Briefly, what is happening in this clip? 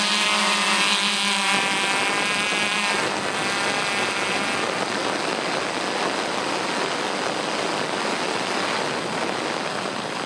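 Multirotor drone's propellers whirring steadily, their whine wavering in pitch as the drone manoeuvres.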